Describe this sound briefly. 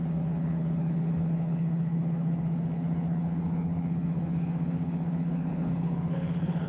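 KiHa 54 diesel railcar's engine running steadily under power as the train pulls away from a station, heard from inside the car.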